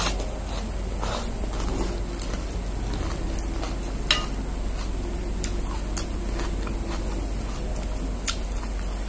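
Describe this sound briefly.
Close-up crunching and chewing of crisp raw salad greens and vegetables, with scattered short sharp crunches and clicks over a faint low hum.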